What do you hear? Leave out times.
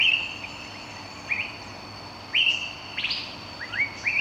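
Small birds chirping.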